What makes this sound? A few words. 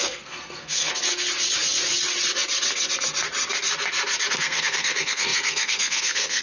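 rubbing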